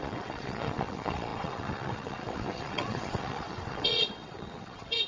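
Two short vehicle horn toots about a second apart near the end, over a steady hubbub of street traffic and crowd.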